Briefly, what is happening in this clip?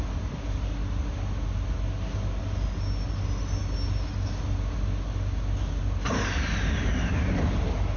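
Running noise inside a Kawasaki & CSR Sifang C151A metro train carriage: a steady low rumble.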